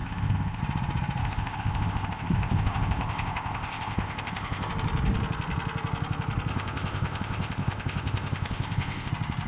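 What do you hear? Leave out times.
Motor Sich walk-behind tractor's engine running under load as its narrow rotary tiller churns through soil.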